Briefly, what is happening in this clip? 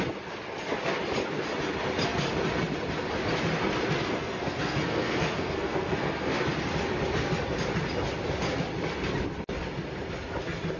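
Open-top freight wagons of a long goods train rolling past close by, their wheels clattering steadily over the rail joints.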